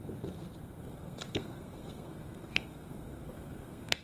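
About five small, sharp clicks and ticks from fingers handling stickers on a paper planner page as they are peeled and pressed down; the sharpest click comes near the end.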